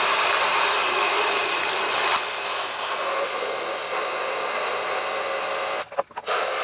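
Water sprayed from a hose nozzle up into a rusted Jeep frame rail, a steady hiss of spray with water and loosened rust and silt splattering down out of the frame. The spray cuts out briefly twice near the end.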